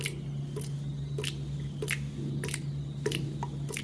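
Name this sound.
dripping water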